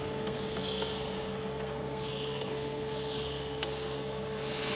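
Crop sprayer's pump running with a steady hum, while rinse water pours from an upturned plastic pesticide container into the sprayer tank. The pouring gets louder about four and a half seconds in.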